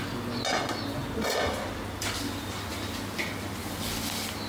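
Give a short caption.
Metal knocks and clinks against an aluminium cooking pot, several separate sharp strikes spaced unevenly, over a steady low hiss from the pot boiling on a gas burner.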